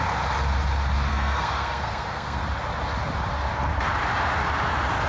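Steady highway traffic noise from cars and trucks passing on a multilane interstate: tyre hiss and engine rumble.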